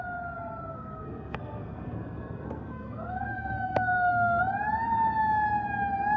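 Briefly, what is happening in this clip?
A fire engine's Federal Signal Q2B mechanical siren, spun up quickly again and again and left to wind down slowly between, growing louder as the truck approaches.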